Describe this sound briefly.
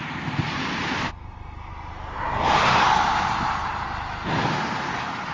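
Mercedes-Benz E300de Estate driving past, heard mostly as tyre and wind noise.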